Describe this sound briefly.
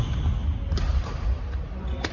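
Badminton rally.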